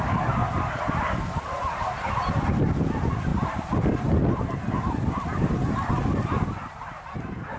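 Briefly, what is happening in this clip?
A pack of hunting dogs barking and yelping.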